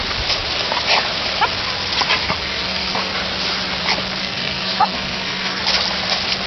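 A dog whimpering in a few short, rising squeaks, with brief rustles in between.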